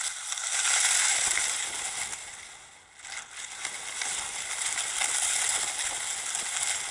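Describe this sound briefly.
Underwater camera housing dragged and bumped across a gravelly, shell-strewn seabed: a gritty scraping and crunching rush that surges and fades several times.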